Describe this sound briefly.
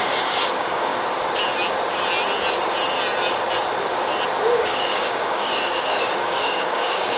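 Makartt nail dust collector's fan running steadily while an electric nail drill grinds acrylic off a fingernail.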